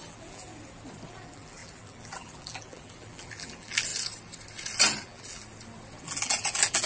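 A steel spoon dipping into a steel bowl of spiced pani and pouring it into hollow puris: short splashes and trickles of liquid, a sharp clink about four and a half seconds in, and a longer spell of splashing near the end.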